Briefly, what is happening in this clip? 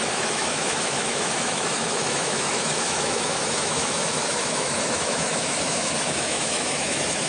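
Small waterfall cascading between rock boulders.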